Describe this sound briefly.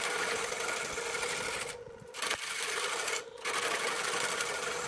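Wood lathe running with a steady hum while a hand-held turning gouge cuts a spinning block of wood, a dense rattling scrape. The cutting noise breaks off briefly about a dozen times as the tool comes off the wood.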